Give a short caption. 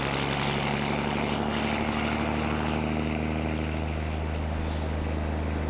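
Caterpillar 3406E inline-six diesel in a heavily loaded Peterbilt running through 6-inch stacks and an Aero Turbine 5050xl muffler, its steady exhaust note rising and falling in pitch.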